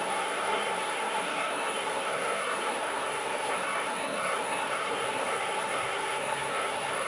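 Metal lathe running under power feed while its tool takes a 30-thousandths turning cut across the welded build-up on a 1018 steel shaft: a steady machine hum with several steady tones.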